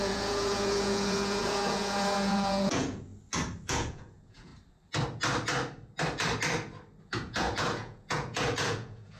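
Pneumatic angle die grinder with an abrasive cleaning wheel running steadily as it strips paint off the steel body, stopping about two and a half seconds in. Then a hammer strikes the sheet-steel body about a dozen times in quick clusters, each blow sharp with a short ring, knocking out a buckle at the corner.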